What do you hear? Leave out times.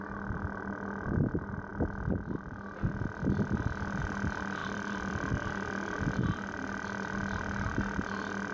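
Irregular low thumps and rumble on a compact camera's built-in microphone, over a steady low hum and a steady higher whine.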